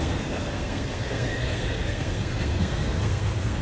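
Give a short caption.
Double-stack intermodal freight train passing close by: a steady rumble and clatter of well-car wheels over the rails, with thin wavering squeals from the wheels coming and going.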